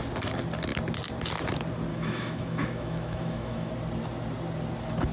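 Trading card pack wrapper crackling as it is torn open and pulled away, a run of sharp crinkles over about the first two seconds. Then it goes quiet apart from a single small click a little after five seconds.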